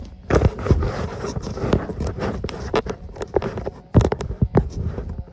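Handling noise on a phone's microphone as the phone is moved and set down: irregular knocks, taps and rubbing close to the mic, several sharp knocks a second.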